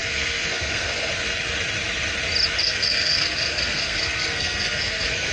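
Steady outdoor hiss with a low rumble underneath. About two seconds in, a small bird gives a quick run of short, high chirps, about five a second, that fade away over a couple of seconds.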